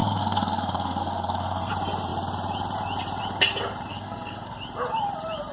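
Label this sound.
dog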